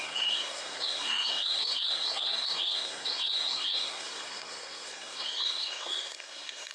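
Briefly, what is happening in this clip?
Songbirds singing in short, varied phrases of chirps and quick runs of sharp downward notes, over the steady rush of a small waterfall.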